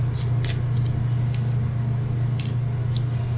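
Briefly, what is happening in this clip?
Scattered light clicks and ticks of a precision Phillips screwdriver and tiny screws being worked out of a MiniDisc player's plastic front cover, over a steady low hum.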